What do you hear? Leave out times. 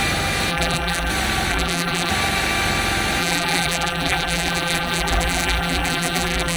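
A tractor-driven wheat thresher running steadily under a Fiat 480 tractor: a constant mechanical drone with a steady high whine over it.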